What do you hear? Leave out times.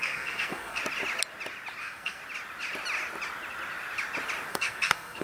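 A large flock of birds calling together.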